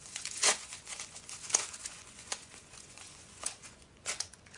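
Plastic bubble-wrap pouch crinkling in the hands as a card of stitch markers is slid out of it: irregular rustles with a few sharper crackles.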